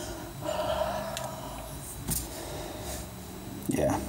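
A person huffing a soft breath onto a phone's glass screen to fog it, one exhale of about a second starting about half a second in, followed by a faint click of handling.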